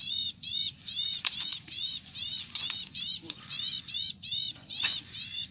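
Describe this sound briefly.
Leafy branches rustling, with several sharp twig snaps, as someone pushes through a dense shrub thicket. A small bird chirps over it in short, quick arched notes, in twos and threes.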